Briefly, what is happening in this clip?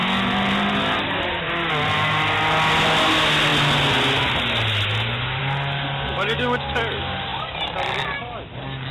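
Classic Ford Escort drift cars running hard round a kart track, their engines revving up and down again and again, with tyres squealing and skidding at times.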